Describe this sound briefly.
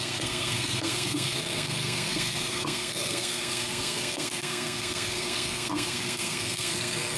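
Chicken pieces sizzling in a metal wok.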